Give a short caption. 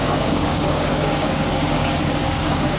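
Diesel engine of an Ajax self-loading concrete mixer running steadily while the mixer discharges concrete down its chute.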